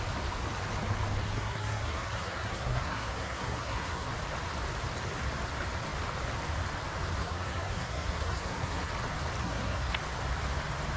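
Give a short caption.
Shallow creek water flowing over stones, a steady rush.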